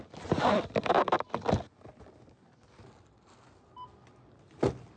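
Loud rustling and bumping of a phone being handled against its microphone for about two seconds, then a low background. A short beep comes about four seconds in, and a sharp click near the end.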